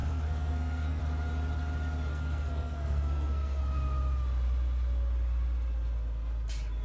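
Mercedes-Benz MB-trac 1300 tractor's six-cylinder turbo diesel, heard from inside the cab while driving: a deep, steady drone with a thinner, higher whine that slowly falls in pitch in the second half.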